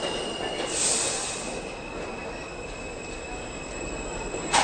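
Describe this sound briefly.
New York City Subway trains running through underground stations.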